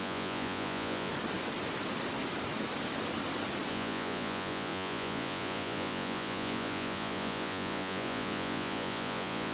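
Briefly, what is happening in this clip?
Steady rushing of running water, like a mountain stream.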